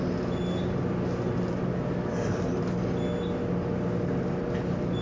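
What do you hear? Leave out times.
Steady low hum inside a moving elevator car, starting suddenly at a cut.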